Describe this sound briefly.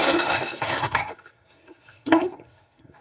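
Dishes being washed by hand: plates and cutlery clinking and knocking against each other.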